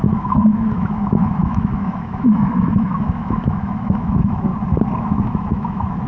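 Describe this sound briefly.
Underwater sound through a camera held below the surface: dull, muffled water noise with frequent irregular clicks and knocks.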